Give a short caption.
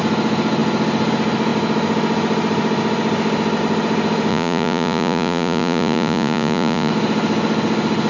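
CNC hot-wire EPS foam cutter running, its motor-driven axes moving the wire carriage along the ball screw at a constant pace: a steady mechanical hum made of several fixed tones.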